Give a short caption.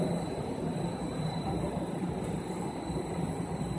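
HDPE geomembrane extrusion and nonwoven-laminating line running: a steady rumbling machine drone from its rollers and drive motors, with a faint high whine.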